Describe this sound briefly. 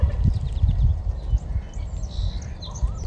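Domestic white geese calling.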